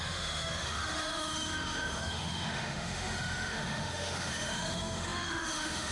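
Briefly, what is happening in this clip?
Radio-controlled helicopter flying, its rotor and drivetrain whine rising and falling in pitch as it manoeuvres.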